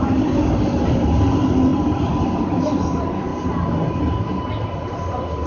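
R143 subway car running with a dense low rumble and a thin, steady whine, easing off as the train pulls out of the tunnel into a station.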